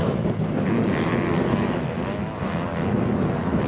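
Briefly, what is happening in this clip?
Motocross bike engines revving hard, their pitch rising and falling over and over as riders throttle on and off through corners and ruts.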